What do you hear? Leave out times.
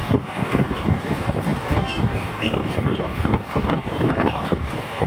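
Passenger train running, heard from a coach: wheels clattering over the rails under a constant rushing noise. The sound is broken by a few abrupt cuts, and the short last clips are steadier, with a few held tones.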